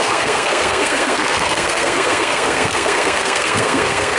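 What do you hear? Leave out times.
Water of a stream running steadily, an even rushing sound.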